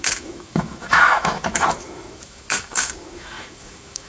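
Coins clinking as they are dropped into a stretched latex balloon: about half a dozen faint, light clicks over three seconds, two of them with a bright metallic ring.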